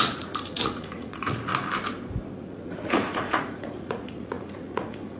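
Irregular light clicks and taps: a plastic model locomotive being handled on its track, and buttons pressed on a Lenz LH100 handheld DCC controller.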